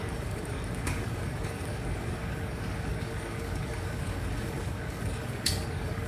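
Fish paksiw in vinegar broth simmering in a pot on a gas burner: a steady bubbling hiss over the low rush of the flame. A light click about a second in and a sharper one near the end.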